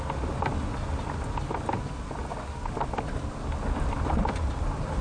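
Car driving, heard from inside the cabin: a steady low rumble from the engine and tyres on the road, with scattered short ticks and knocks.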